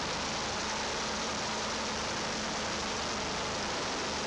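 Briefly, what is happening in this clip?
Rescue helicopter hovering close by.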